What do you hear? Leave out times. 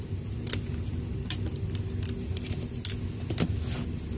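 Rubber bands being stretched over and pressed down onto the plastic pins of a Rainbow Loom: light, irregular clicks and taps.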